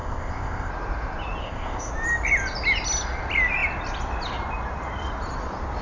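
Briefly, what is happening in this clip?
Birds chirping on and off.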